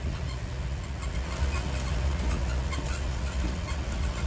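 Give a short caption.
Steady low rumble of engine and road noise, heard from inside a moving vehicle.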